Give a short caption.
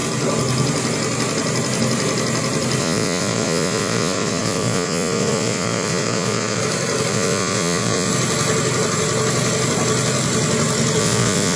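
Two-cylinder double-acting model marine steam engine running.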